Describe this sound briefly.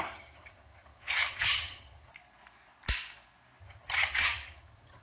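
Sharp metallic clicks and clacks from an airsoft pistol being worked by hand, about six in all: the slide racked and the hammer snapping forward onto a homemade firing pin.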